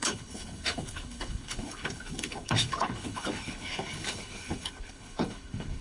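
Irregular knocks and clicks, about eight in all, as a rope tied to an aluminium tinny is hauled in by hand.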